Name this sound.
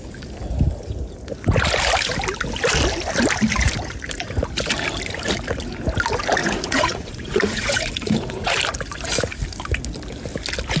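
water splashing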